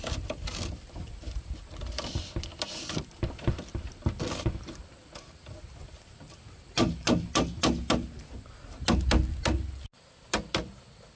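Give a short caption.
Sharp knocks of a hand tool striking bamboo, coming in quick runs of several blows with pauses between.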